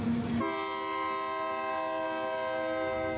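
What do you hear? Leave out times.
Union Pacific 6655 locomotive's multi-note air horn blowing a long series of blasts, some long and some short, the warning for a road crossing. Between blasts the train's rumble and wheel clatter on the rails are heard.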